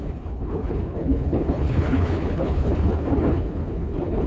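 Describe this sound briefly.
Running noise inside an Iga Railway 200 series electric train car: a steady rumble with occasional louder knocks.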